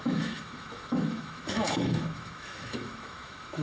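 Homemade chair with a fiberglass seat on wooden legs knocking and creaking as a person sits in it and shifts his weight, testing it: a few dull knocks under a second apart, the sharpest about two seconds in.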